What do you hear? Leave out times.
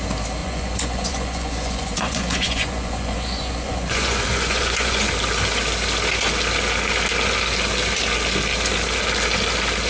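A pan of pork-belly soft tofu stew (sundubu jjigae) simmering and sizzling, with about a dozen sharp clinks and knocks of cookware against the pan.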